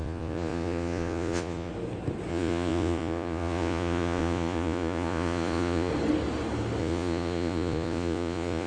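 Steady background rumble and hiss with a low hum, of the kind passing road traffic makes, and a single sharp click about one and a half seconds in.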